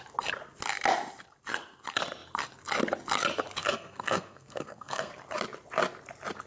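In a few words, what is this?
dog chewing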